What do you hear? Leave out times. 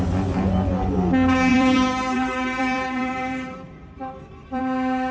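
Truck air horn blowing long, steady blasts.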